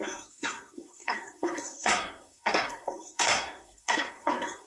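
A spatula scraping and knocking against a nonstick kadai while boiled potato cubes are stirred through sautéed vegetables, in repeated strokes about two a second.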